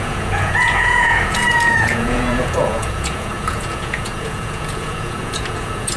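A rooster crowing once, about a second in: a single held call lasting just over a second that drops at the end.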